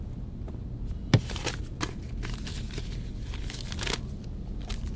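Paper rustling and crinkling as a letter is picked up from a table and handled, in short irregular bursts, after a single sharp tap about a second in.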